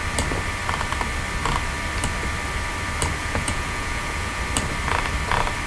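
Irregular sharp clicks of a computer mouse, spaced about half a second to a second apart, over a steady low hum and a faint steady whine.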